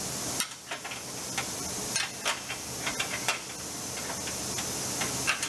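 Irregular metallic clicks and clinks of an open-end wrench turning and being repositioned on a bracket bolt as it is tightened down, over a steady hiss.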